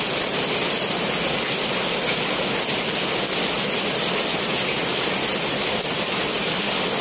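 Steady rushing water, an even hiss with a few faint ticks.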